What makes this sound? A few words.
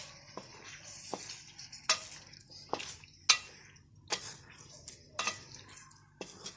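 spatula stirring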